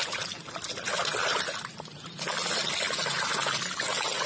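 Muddy water splashing and sloshing in a plastic tub as a hand swishes a toy car vigorously back and forth through it, in irregular surges.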